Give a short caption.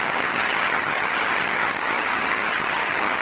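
Audience applauding.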